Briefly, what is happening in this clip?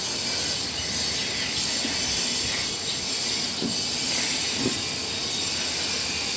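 Hands kneading crumbly rice-flour and tapioca-starch dough on a stainless-steel table: soft thuds and rubbing as the palms press the mix down, over a steady hiss.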